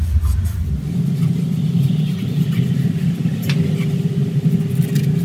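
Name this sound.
pencil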